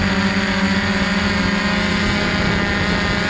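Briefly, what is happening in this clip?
DJI F550 hexacopter's electric motors and propellers in flight, a steady hum of several stacked motor tones heard from the camera mounted on the frame.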